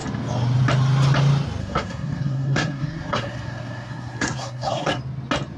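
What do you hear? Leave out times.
Small hammer tapping on a Honda TMX 125 engine's casing during an overhaul: about a dozen sharp, irregular metal taps, some in quick pairs.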